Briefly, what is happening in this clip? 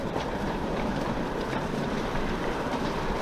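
Miniature Nickel Plate Road Berkshire steam locomotive running past, its wheels clicking over the rail joints.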